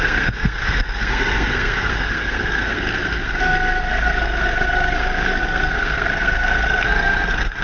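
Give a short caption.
Go-kart engine running at speed, heard from on board the kart, its pitch rising and falling gently with the throttle through the corners, over a steady low rumble.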